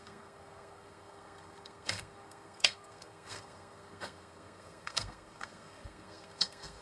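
Homemade foam-bead slime being squeezed and played with by hand, giving irregular sharp crackles and pops, about seven in all, the loudest about two and a half seconds in.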